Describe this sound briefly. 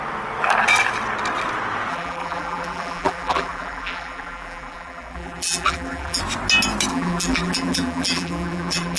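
Food sizzling in hot oil in an enamelled pot.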